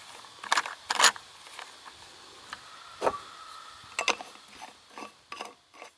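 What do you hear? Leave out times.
Water running into a container.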